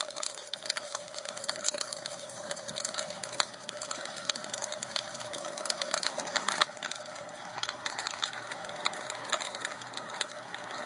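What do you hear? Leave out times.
Large brush-pile bonfire of branches, dry leaves and boards burning hard, crackling with dense, irregular sharp pops.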